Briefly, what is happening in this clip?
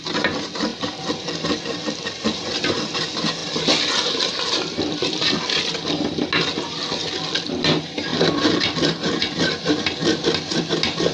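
Wooden spoon stirring potatoes and peas in masala in a metal pot, scraping and knocking against the pot.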